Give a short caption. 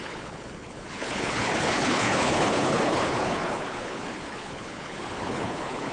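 Sea waves breaking and washing up on a sandy beach.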